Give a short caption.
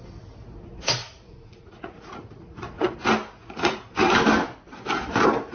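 Hands working inside an opened sheet-metal battery case.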